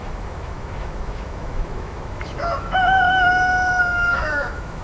Les coqs se répondent dans les poulaillers du coin. Au pieds de la colline de Tresserve.
France métropolitaine, France, 27 August 2022